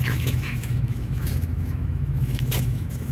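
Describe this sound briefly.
Frenchton puppy scampering through dry fallen leaves on grass: scattered light rustles and crackles. A steady low hum runs underneath.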